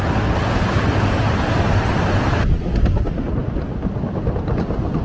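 Waterfall's steady rushing noise, cutting off suddenly about halfway through and replaced by a quieter, lower rumble with a few faint clicks.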